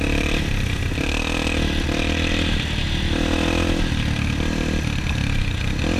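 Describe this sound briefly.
Dirt bike engine heard from the rider's helmet camera while riding, its pitch rising and falling several times as the throttle is opened and eased off.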